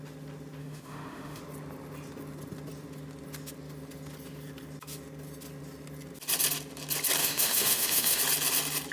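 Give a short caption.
Steady low hum of a kitchen appliance while seasonings are added by hand to a stainless pan of whole fish.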